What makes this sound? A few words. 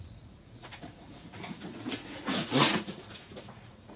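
handling noise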